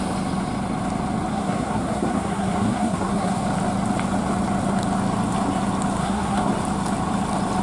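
Diesel engine of a heavy tanker lorry running steadily at low speed, a constant low hum with no change in pitch.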